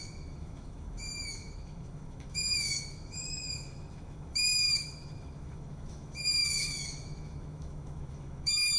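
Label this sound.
owl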